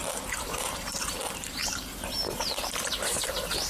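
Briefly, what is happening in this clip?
Close-miked eating sounds: clicks and crackles as a raw rice-field crab's shell is pulled apart and chewed, with a spoon tapping the tray. Short high chirps falling in pitch repeat in the background.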